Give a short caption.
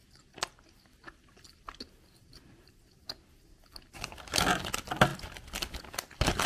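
Crinkly plastic candy wrappers rustling and crackling as they are handled.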